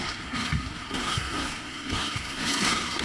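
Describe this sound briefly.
Dirt bike engine revving up and down under racing load, picked up by an onboard camera with wind noise and knocks from the rough ground.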